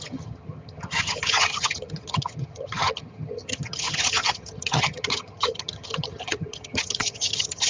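Plastic-foil wrapper of a jumbo pack of Topps baseball cards crinkling and crackling as it is handled and torn open, in an uneven run of quick crackles.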